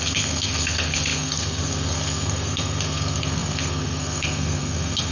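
Hot oil sizzling in a frying pan of tempering spices (cumin, mustard seeds, curry leaves, dried red chillies and garlic) with the heat just switched off, an even sizzle with scattered small pops and crackles.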